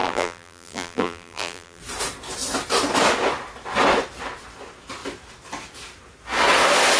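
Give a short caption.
Cardboard boxes of dry pasta being handled and opened, rustling and crinkling in short irregular bursts.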